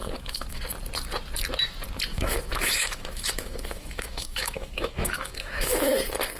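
Close-up biting and chewing of spiced chicken feet: many short, sharp crunches and crackles as the skin and cartilage are bitten off the bone.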